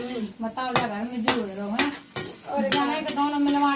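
A metal spatula stirring and scraping vegetables frying in a kadai, with sharp scrapes and clicks over a light sizzle. A woman's voice talks over it.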